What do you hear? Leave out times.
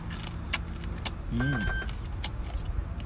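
Mantis shrimp shells crunching as they are chewed: short sharp crackling clicks over a steady low engine hum.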